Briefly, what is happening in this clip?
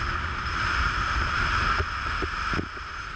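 Motorcycle riding at road speed: wind rushing over the bike-mounted microphone with the engine running underneath.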